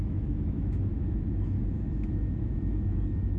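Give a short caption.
Steady interior cabin noise of an Airbus A320-214 jet airliner in descent: a loud, even, low rush of airflow and CFM56 turbofan engine noise.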